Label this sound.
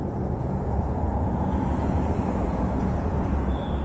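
car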